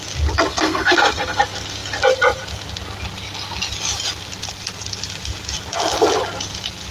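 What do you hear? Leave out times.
Omelette sizzling faintly in oil in a frying pan, with a metal slotted spatula scraping and tapping against the pan as it lifts and folds the omelette over. A low steady hum runs underneath.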